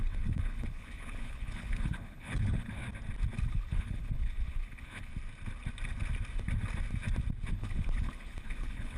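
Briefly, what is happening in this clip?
Wind buffeting the microphone of a rider-worn action camera during a fast mountain bike descent on a gravel trail, a gusting low rumble, with the knocks and rattles of the bike going over bumps.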